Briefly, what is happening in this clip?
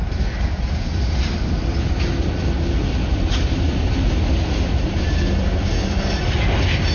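Freight train passing close by: covered hopper cars rolling past with a steady low rumble, wheel clatter over rail joints and a few brief high steel-wheel squeals.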